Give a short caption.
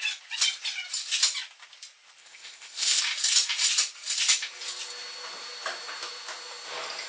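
Metallic clinking and rattling from the hand-cranked turning gear of an 1895 Worth Mackenzie triple-expansion steam engine, its gears and pinion meshing with the flywheel teeth as the engine is turned over by hand.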